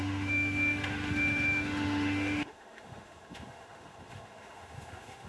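Reversing alarm on a Dynapac tandem asphalt roller, beeping about once a second over the roller's steady diesel engine hum. It cuts off abruptly about halfway through, leaving a much quieter low rumble.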